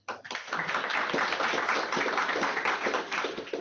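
Audience applauding: a dense patter of many hands clapping that starts abruptly just after the start and tails off near the end.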